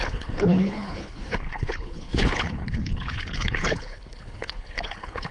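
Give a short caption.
Sea water splashing and sloshing close to the microphone in irregular bursts.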